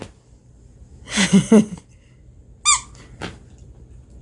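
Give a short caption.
Squeaker inside a plush fuzzy duck dog toy squeezed in four short bursts of squeaks.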